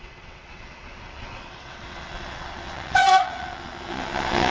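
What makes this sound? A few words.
freight train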